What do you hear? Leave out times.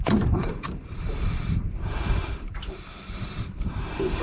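Irregular knocks, clicks and rattles of a freshly netted brown trout and tackle being handled in a small aluminium boat, over a low rumble.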